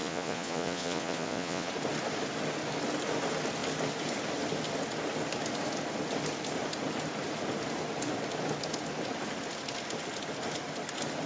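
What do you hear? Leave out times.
Steady rain falling: an even rush of noise dotted with many small drop ticks, holding at one level.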